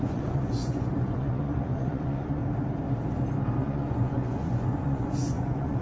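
Car engine and tyre noise heard from inside the cabin while driving steadily along an open road, with two brief hisses, one about half a second in and one near the end.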